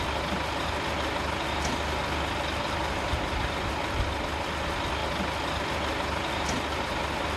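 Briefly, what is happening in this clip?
Coach's diesel engine idling steadily, a constant low hum with a few faint clicks over it.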